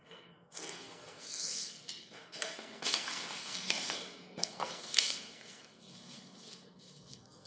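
Sheets of paper being slid across a desk and handled: a series of rustles and swishes with a sharper crackle about five seconds in, then quieter handling.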